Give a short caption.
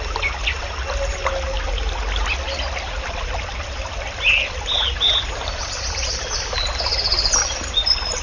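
Birds singing.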